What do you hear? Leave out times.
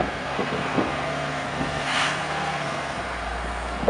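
Wind buffeting the microphone from a moving bus, over the low hum of the bus.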